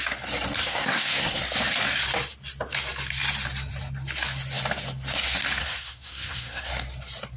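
Pen scratching on paper in irregular strokes as notes are written by hand, over a low steady hum.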